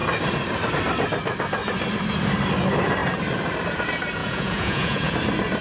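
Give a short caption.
Freight locomotive's air horn sounds a long chord.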